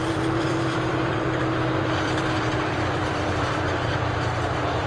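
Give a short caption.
Claas Jaguar self-propelled forage harvester running under load, chopping maize and blowing it through its spout into a trailer, with a John Deere 7R tractor running alongside. A loud, steady machine drone with a held hum, unbroken throughout.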